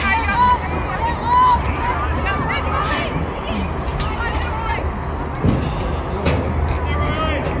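Voices of spectators and players at a soccer match, overlapping talk and calls with no clear words, over a low steady hum.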